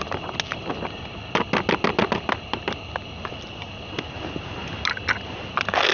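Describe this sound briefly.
Foil freeze-dried meal pouch crinkling as it is handled and folded closed.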